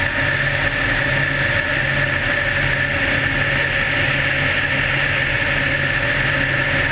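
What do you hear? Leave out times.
Helicopter in flight: steady engine and rotor noise with a constant high whine running over it.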